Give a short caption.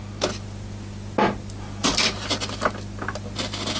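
Small clicks and taps of metal rail joiners being pushed onto model railway track rails by hand.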